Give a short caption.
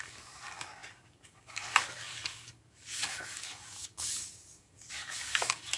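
Pages of a paper craft pad being turned and handled.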